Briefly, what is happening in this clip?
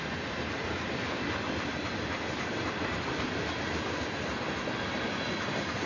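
Cars of a CSX freight train (boxcars, covered hoppers and tank cars) rolling past, their steel wheels running steadily on the rails.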